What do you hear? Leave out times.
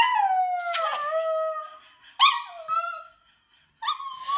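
A Pomsky puppy and a woman howling together.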